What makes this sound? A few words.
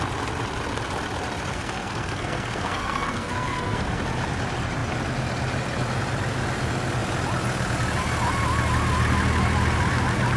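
car engine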